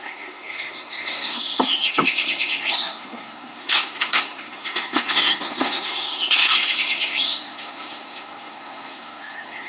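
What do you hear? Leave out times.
Spoon and utensils clicking and knocking against ceramic ramekins, bowls and dishes during food preparation at a table.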